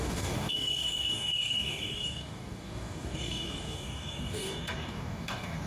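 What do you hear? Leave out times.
Roadside frying ambience: puris sizzling in a kadhai of hot oil with traffic passing.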